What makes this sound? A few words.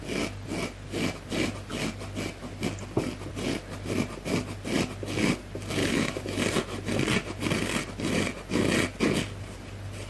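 sponge scratching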